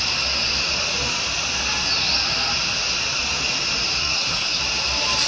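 Steady high buzzing of insects in the trees, with a low rumble underneath. A short, sharp, louder sound comes near the end.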